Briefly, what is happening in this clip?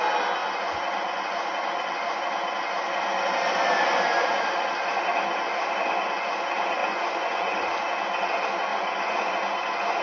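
Steady running sound from a model diesel locomotive's onboard sound system.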